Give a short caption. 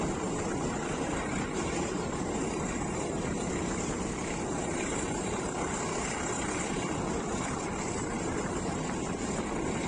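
Steady running noise of a passenger train heard from an open carriage door: wheels and carriages rumbling along the rails, with wind rushing over the microphone.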